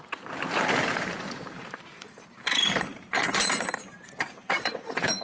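Metal clanking and rattling around a box truck's steel rear step and pull-out loading ramp as they are stepped on and handled. A rush of scraping noise swells and fades over the first two seconds. Then come several sharp clanks with a ringing edge, the loudest about three and a half seconds in, and a few lighter clicks after them.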